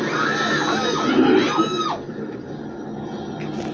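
A young child's high-pitched squealing, a few short rising-and-falling cries in the first two seconds, then quieter room sound with a steady low hum.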